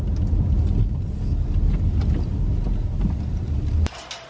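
Car road noise heard from inside the cabin while driving: a steady low rumble of engine and tyres. It cuts off suddenly near the end.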